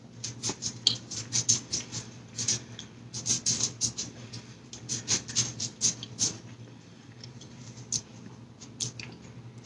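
Close-miked chewing: irregular wet mouth smacks and clicks, with a lull of about two seconds past the middle. Near the end comes a fresh bite into a footlong chili cheese coney dog.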